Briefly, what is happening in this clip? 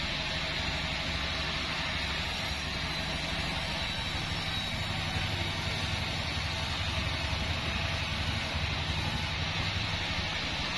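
Band sawmill (a Bandsaw36 band saw) running and sawing lengthwise through a mahogany log: a steady, even machine noise of the motor hum with the hiss of the blade in the wood, unchanged throughout.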